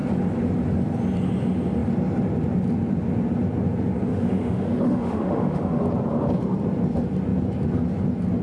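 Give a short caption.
Tram running along street track, heard from inside the car: a steady rumble of traction motors and steel wheels on the rails.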